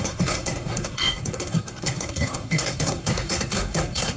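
Wire balloon whisk beating semolina cake batter in a glass bowl: quick, irregular clicks and scrapes of the metal wires against the glass, coming faster and louder in the second half.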